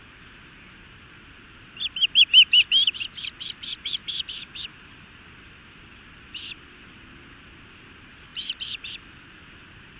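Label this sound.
osprey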